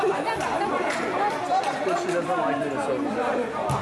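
Spectators chattering, many voices talking over one another in a large indoor hall, with one sharp knock just before the end.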